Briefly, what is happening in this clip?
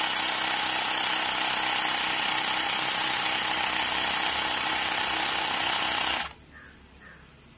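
Xiaomi Mi Portable Electric Air Compressor running steadily as it inflates a motorcycle tyre.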